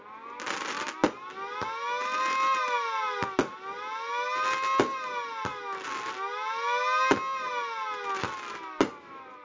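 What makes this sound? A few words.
siren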